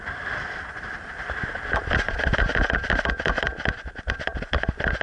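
Strong wind buffeting the microphone in gusts, getting stronger from about two seconds in, with a steady high whistle running through it.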